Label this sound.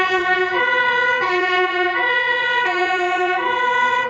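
siren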